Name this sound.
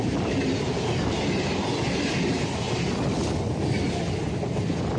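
train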